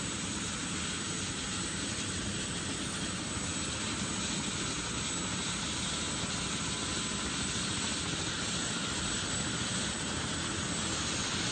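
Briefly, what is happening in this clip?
MBB/Kawasaki BK 117 twin-engined helicopter running on the ground with its main rotor turning, a steady turbine whine over the rotor noise.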